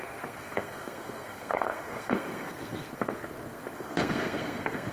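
New Year fireworks and firecrackers going off in an irregular string of sharp bangs and pops, with a quick cluster near two seconds in and the loudest single bang a little after four seconds.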